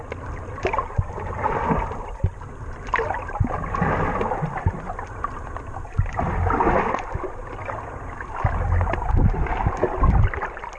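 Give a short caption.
Sea water sloshing and bubbling around a submerged microphone as a swimmer moves underwater, heard muffled, in irregular surges with a few low gurgles.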